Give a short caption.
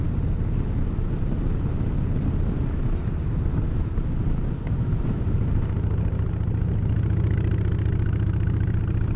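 Harley-Davidson Fat Boy's V-twin engine running as the bike is ridden along.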